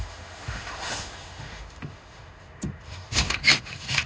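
Wooden chicken coop door being handled and opened: a soft scuff about half a second in, then a quick run of sharp knocks and clacks from the latch and door frame near the end.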